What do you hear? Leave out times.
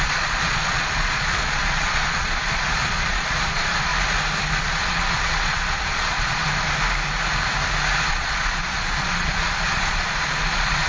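Yamaha FZ6 motorcycle cruising at steady highway speed: a constant engine hum under loud, even wind rush on the mounted GoPro.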